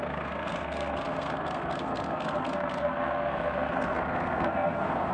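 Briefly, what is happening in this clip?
Boeing 787-9 Dreamliner's twin turbofan engines at takeoff thrust as the jet climbs away after liftoff: a steady rumble with several held whining tones over it.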